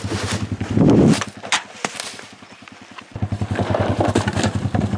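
Pickup truck engine idling with an even low pulse, louder from about three seconds in, while plastic garbage bags rustle and a heavy thump lands about a second in as trash is unloaded from the truck bed.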